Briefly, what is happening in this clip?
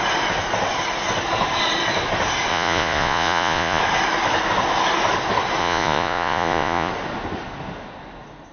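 Class 66 diesel locomotive with its EMD two-stroke V12 rumbling low as it approaches.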